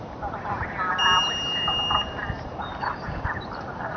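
Distant voices, with a single steady high-pitched tone lasting about a second, starting a little after a second in.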